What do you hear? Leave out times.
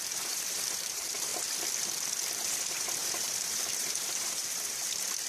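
Heavy rain falling steadily, an even hiss.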